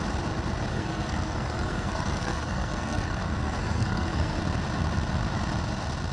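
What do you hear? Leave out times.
RS-25 hydrogen-oxygen rocket engine firing on a test stand, heard from a distance as a steady, even roar with a deep rumble.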